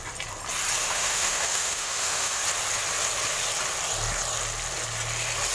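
Onion-tomato masala with ginger-garlic paste sizzling in a hot kadai as it is stirred with a steel spoon. The sizzle rises to a steady hiss about half a second in, after a few light spoon taps on the pan. A low hum joins about four seconds in.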